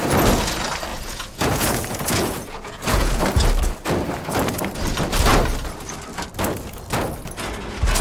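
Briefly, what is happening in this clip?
Car crash.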